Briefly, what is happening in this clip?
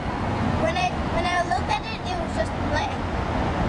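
Children's voices chattering in the background over a steady low rumble.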